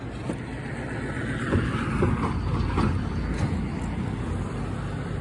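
A road vehicle passing, its noise swelling towards the middle and easing off, with a few sharp knocks in the middle.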